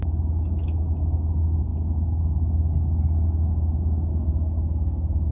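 A cricket chirping steadily, about three chirps a second, over a steady low hum that comes in just after the start.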